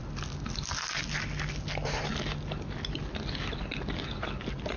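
A bite into a beef Wellington's puff pastry crust, crunching loudest about a second in, followed by chewing with small crackles of pastry.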